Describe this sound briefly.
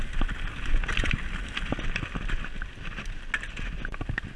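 Mountain bike ridden down a rough dirt and stone singletrack, heard from on the bike: tyres crunching over the trail, with frequent sharp knocks and rattles from the bike over the bumps and a low rumble underneath.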